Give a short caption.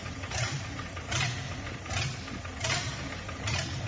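Nissan Diesel 10PD1 V10 bus diesel engine running on a test stand, a steady low rumble.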